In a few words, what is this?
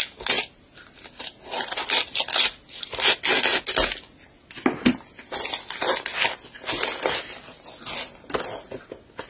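plastic wrap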